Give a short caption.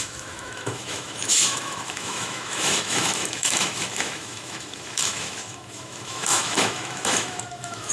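A cat meowing several times.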